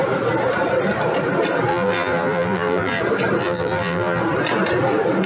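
Low steady room hiss from the recording microphone, with a handful of light computer-mouse clicks scattered through it, most of them after about two and a half seconds in.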